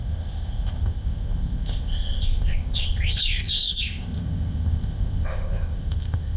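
Caged pica hueso singing: a few soft notes, then one loud phrase of quick rising and falling sweeps about two and a half to three and a half seconds in, and a few faint chirps after, over a steady low rumble.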